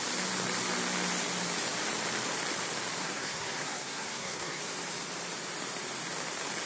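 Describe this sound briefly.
Heavy rain pouring onto a wet, puddled street.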